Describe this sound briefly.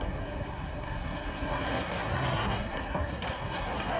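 Excavator's diesel engine running under load while it tears apart a wooden grain elevator, with repeated crashes and cracking of falling timber and boards. The engine note deepens a little a few times.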